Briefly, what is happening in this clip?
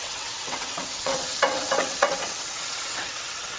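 Sliced mushrooms sizzling in a non-stick frying pan.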